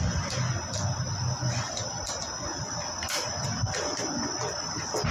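Hand screwdriver turning a screw into an aluminium door frame: scattered, irregular small clicks and ticks, with a louder cluster near the end.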